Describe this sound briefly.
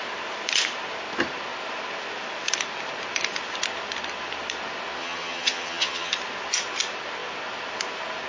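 Irregular sharp clicks and clacks of a Leapers UTG Combat D Grip being handled: its spring-loaded bipod legs snapping open and folding back, and the polymer grip knocking against its rail mount. Some clicks are loud, others faint.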